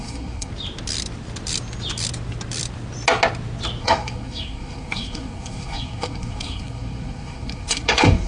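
Sharp metallic clacks and small clicks of tools and parts being handled during engine work: two clacks about three and three and a half seconds in and a louder cluster near the end, over a low steady hum.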